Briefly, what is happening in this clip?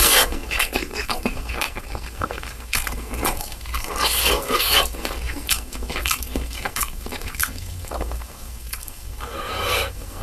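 Close-miked eating of saucy instant noodles: wet chewing and mouth clicks throughout, broken by several long, loud noodle slurps.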